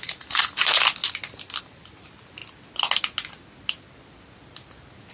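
Packaging of a small wax melt packet being picked at by hand: short scattered crinkles and clicks, busiest in the first two seconds, then a few isolated ticks.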